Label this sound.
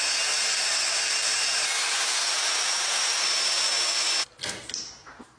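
power saw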